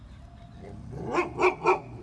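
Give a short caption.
A dog barking.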